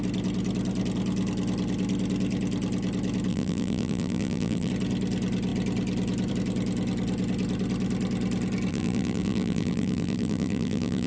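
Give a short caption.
Jaguar XJ13's five-litre quad-cam fuel-injected V12 idling.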